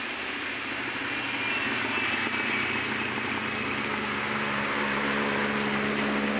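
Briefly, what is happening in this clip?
Road traffic passing close by: engines of buses, trucks, minibuses and motorcycles over steady tyre noise, swelling and fading as vehicles go past.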